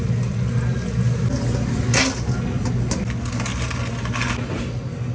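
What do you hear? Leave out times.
Steady low mechanical hum of commercial kitchen equipment.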